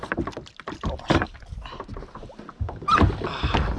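A person climbing into and settling on a Galaxy Cruz Pro Angler fishing kayak at the water's edge: a run of knocks, thumps and scrapes on the plastic hull, heaviest from about two and a half seconds in.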